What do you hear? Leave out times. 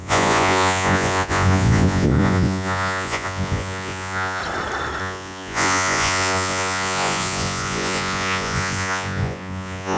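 Running noise of a scratch-built, gas-fired gauge 1 live steam tank locomotive, heard from on board as it travels along the track.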